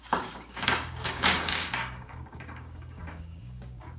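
Zippered toolkit pouch opened and a handful of small metal wrenches tipped out, clattering onto a wooden floor for about two seconds.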